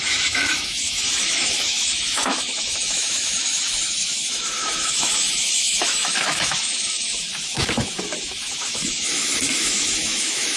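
Steady faint hiss with a few sharp clicks and knocks, the loudest about seven and a half seconds in, as a flux brush and a soldering iron are worked over a steel aerosol can clamped in a vise. Near the end the hot iron touches the fluxed spot on the can.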